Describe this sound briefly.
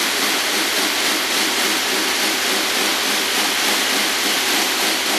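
Renault 1.6-litre turbocharged V6 Formula One engine running on its first fire-up, a loud, steady, pulsing idle.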